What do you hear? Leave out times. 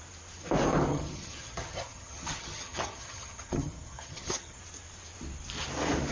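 Knocks and rustling as things are handled on a wooden workbench.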